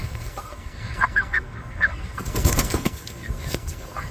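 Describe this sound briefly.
A flock of young chickens clucking and peeping in short, scattered calls.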